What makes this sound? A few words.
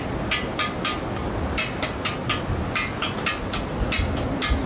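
spatula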